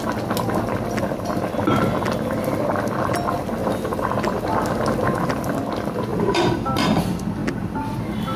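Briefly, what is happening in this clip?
Masoor dal with vegetables bubbling at a steady boil in an electric rice cooker's pot, stirred with a wooden spatula.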